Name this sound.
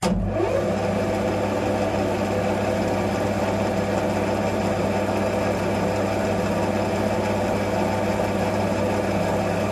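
lathe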